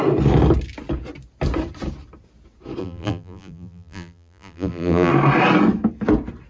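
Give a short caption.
A hand rubbing and gripping the textured hard plastic shell of a cauldron candy bowl close up, in several scraping bursts with clicks.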